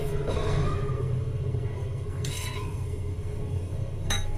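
Metal spoon clinking and scraping against a nonstick kadai while spreading melting ghee, with a few separate clinks and one sharp one near the end. A steady low hum runs underneath.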